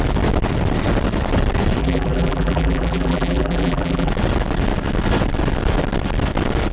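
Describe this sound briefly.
CH-47 Chinook helicopter hovering low overhead during a sling-load hookup: loud, steady rotor and turbine noise with downwash rushing over the microphone, and a thin, steady high whine throughout.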